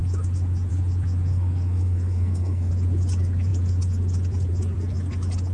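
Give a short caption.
A steady low hum with light, irregular scratching and ticking over it.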